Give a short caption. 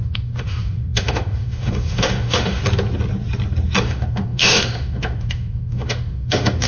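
Clicks and clinks of metal hand tools, with a socket ratchet clicking in short irregular runs as a bolt is run down into a motorcycle's fuel-tank mounting bracket.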